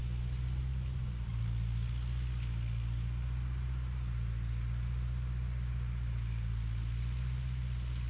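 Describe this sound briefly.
Ford 8N tractor's four-cylinder engine running steadily under way.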